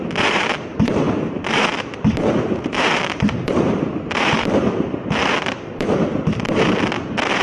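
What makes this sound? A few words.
firework cake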